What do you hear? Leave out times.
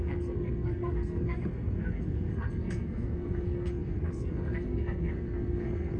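Cabin noise of an Airbus A330 taxiing: a steady low rumble with a constant hum, and people's voices talking in the background.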